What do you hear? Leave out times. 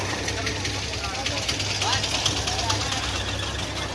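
A vehicle engine idling steadily under voices.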